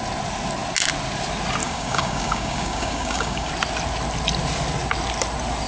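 Small clicks and taps of hands handling opened freshwater mussel shells and loose pearls, with a sharp click about a second in and another just after five seconds, over a faint steady background.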